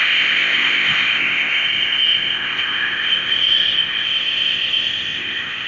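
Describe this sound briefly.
Diesel engine sound from the Digitrax sound decoder in an HO Athearn Ready To Roll SD40-2 model locomotive, played through its small onboard speaker: a steady turbocharger whine over the prime mover as the locomotive pulls away.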